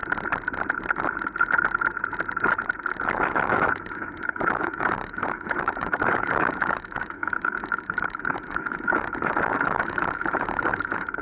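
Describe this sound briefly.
Mountain bike ridden fast down a bumpy forest dirt trail: continuous rattling and clatter of the bike over the rough ground, over a steady high-pitched buzz.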